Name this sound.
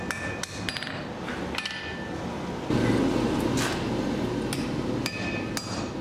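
hammer on anvil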